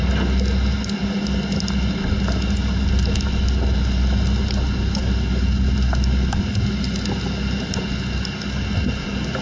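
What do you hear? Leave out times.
Underwater sound picked up by a GoPro camera in its waterproof housing on the seabed: a steady low hum with a faint crackle of scattered clicks.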